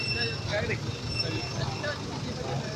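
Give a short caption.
A parked fire truck's engine idling steadily, a low hum, with scattered voices of people talking over it.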